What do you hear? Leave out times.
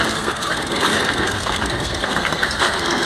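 Rapid ticking of a mountain bike's freewheeling rear hub as the bike is pushed along, with a dove cooing in the background.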